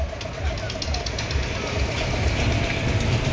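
Fairground spinning ride's machinery running at low speed: a steady low rumble with a faint, fast, even clatter. The ride is in its slow opening turns, not yet brought up to speed.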